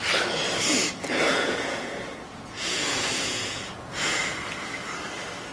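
A man breathing heavily: four long, loud breaths in and out, each about a second long.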